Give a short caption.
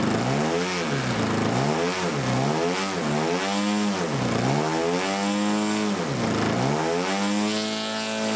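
Zenoah Titan 62 two-stroke gasoline engine on a giant-scale RC plane on a ground test run. It is throttled up to a steady high rev and held there.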